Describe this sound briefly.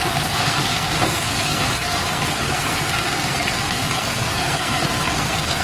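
Chicken wings sizzling steadily in a pot as they brown in their own juices.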